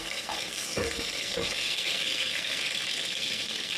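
Sliced onions sizzling steadily in hot oil in an aluminium pot, with a wooden spoon knocking against the pot a few times in the first second and a half as they are stirred.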